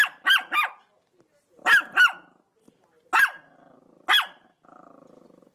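A small dog yapping at a window: seven sharp, high-pitched barks, a quick run of three, then two, then two single barks. A faint low buzzing sound lies between the last barks.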